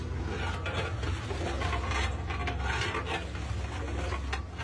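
A long metal ladle stirring through thick, simmering mutton nihari in a large aluminium degh, with repeated scraping strokes. A steady low hum runs underneath.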